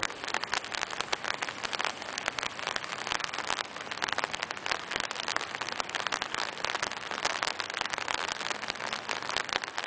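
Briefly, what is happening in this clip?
Light rain pattering on an open umbrella held just over the microphone: a dense, steady stream of tiny drop ticks.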